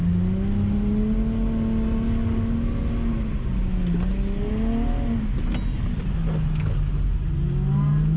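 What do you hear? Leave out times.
Nissan V35 Skyline 350GT's 3.5-litre V6, heard from inside the cabin, revving hard while the car is drifted on a wet skid pan.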